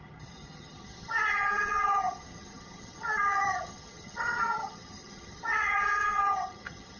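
A cat meowing: five drawn-out meows about a second apart, each sliding down in pitch at its end, with the last one starting near the end.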